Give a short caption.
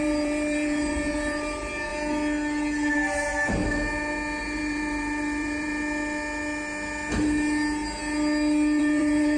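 Falach 70 hydraulic briquetting press running as it compresses wood waste into briquettes: a steady pump hum.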